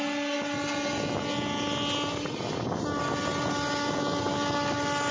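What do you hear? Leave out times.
Train horn sounding in long, steady blasts.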